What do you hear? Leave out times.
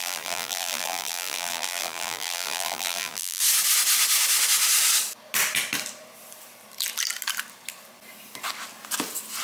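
A kitchen knife cutting into a large zucchini on a wooden cutting board.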